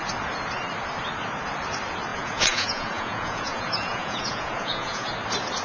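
A golf club striking a ball: one sharp click about two seconds in. Faint bird chirps sound in the background.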